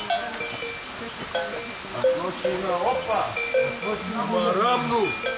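Metal bell hung on a goat's neck clanking irregularly as the goat moves, each clank ringing briefly at the same few pitches.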